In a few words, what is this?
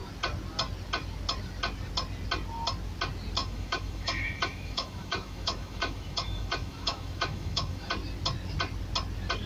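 ticking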